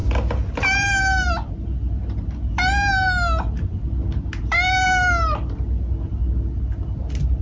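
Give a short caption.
A cat meowing over and over: about a dozen drawn-out meows, some in quick runs of two or three.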